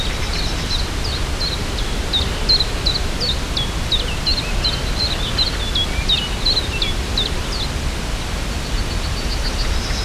Aukštadvario seniūnija, Litauen - Lithuania, farm house, terrace stairways, morning time
Sitting at the terrace stairways of the main house in the morning time. The sounds of the morning birds, a mellow wind crossing the downhill fields, a deer crossing the fields in the distance, a nearly inaudible plane crossing the sky.
international sound ambiences - topographic field recordings and social ambiences
2 July, 06:30